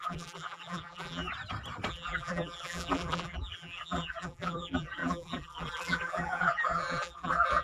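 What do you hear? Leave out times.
Backyard chickens clucking continuously while being fed.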